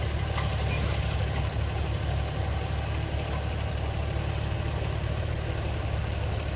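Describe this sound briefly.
Tractor diesel engine idling steadily, a deep even hum with a few faint scattered ticks.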